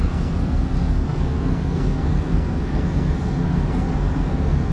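Dubai Tram, an Alstom Citadis, running between stations, heard from inside the car as a steady low rumble with a faint steady hum.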